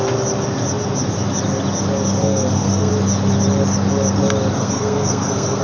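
Insects chirping in a steady high pulse, several chirps a second, like crickets. A faint low hum comes in about a second in and fades near the end.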